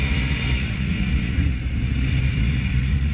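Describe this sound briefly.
Snowmobile engine running at speed, its pitch rising and falling with the throttle.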